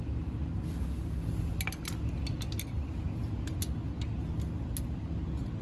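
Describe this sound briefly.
Scattered light metallic clinks and clicks of tools and bolts as the front strut and suspension parts are worked on by hand, over a steady low rumble.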